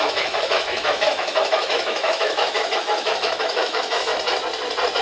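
Spirit box, a radio scanning rapidly through stations, giving a steady loud stream of choppy static.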